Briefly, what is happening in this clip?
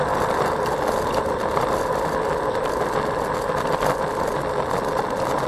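Ride noise of a Xiaomi Mijia M365 electric scooter picked up by a camera mounted on it: a steady whine from its hub motor over road and wind noise, with a few sharp knocks.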